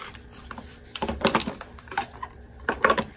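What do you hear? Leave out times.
Hands handling an oracle card deck and its cardboard box: scattered light clicks, taps and short rustles as the box is opened and the cards are taken out.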